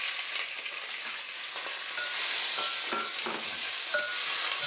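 Chopped pork sizzling in hot oil in a ceramic pot, freshly added, with a spatula knocking and scraping against the pot several times as it is stirred.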